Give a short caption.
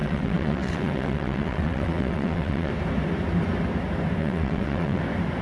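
Steady rolling rumble and running noise heard inside an InterCity passenger coach travelling along the line, with a faint constant hum under it.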